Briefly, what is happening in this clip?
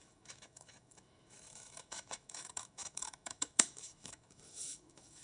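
Scissors snipping through cardstock: a run of short, irregular cuts.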